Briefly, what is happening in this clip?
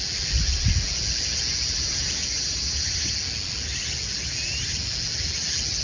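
Outdoor ambience: low wind rumble on the microphone, a steady high insect-like drone, and short repeated bird calls.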